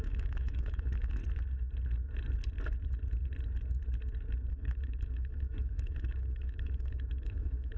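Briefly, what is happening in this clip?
Steady low wind rumble on an action camera's microphone during a mountain-bike ride, with faint scattered ticks and rattles from the bike on the trail.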